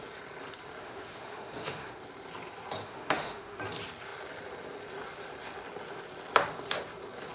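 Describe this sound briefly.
Cornstarch sauce sizzling as it is poured into a hot wok of beef, broccoli and mushrooms.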